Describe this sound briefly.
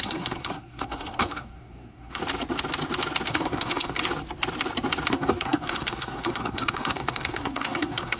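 1964 Hermes Ambassador manual typewriter being typed on: fast runs of keystrokes, the typebars striking the platen, broken by short pauses.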